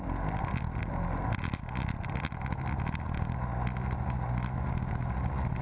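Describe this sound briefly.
Twin Mercury OptiMax two-stroke outboard motors running at high speed on a racing powerboat, heard right behind the engines with wind and water spray rushing past.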